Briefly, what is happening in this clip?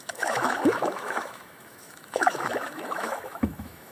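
Double-bladed kayak paddle stroking through calm water.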